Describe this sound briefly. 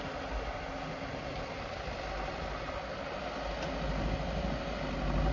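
Diesel engines of a backhoe loader and farm tractors running steadily at idle.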